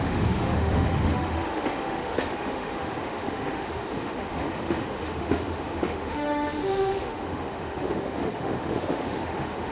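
Heritage railway coach running along the line, with a continuous rumble of wheels on rails and a few sharp rail-joint clicks. A low hum is heard in the first second and a half. About six to seven seconds in there is a brief squeal of wheels on the track.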